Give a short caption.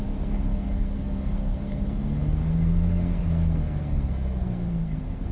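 Lotus Elise Cup 250's supercharged 1.8-litre four-cylinder idling in neutral while the car coasts slowly, heard from inside the cabin.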